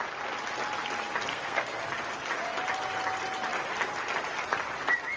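Audience clapping steadily. About four and a half seconds in, a brief high wavering call rises above the clapping.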